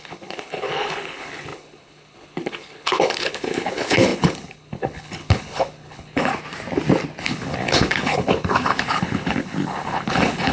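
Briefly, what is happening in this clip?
Cardboard shipping box being opened by hand.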